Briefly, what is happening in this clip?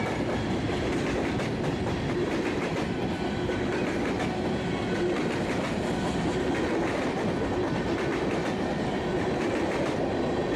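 Covered hopper cars of a freight grain train rolling past close by: steel wheels on the rails making a steady rumble and clatter at an even loudness.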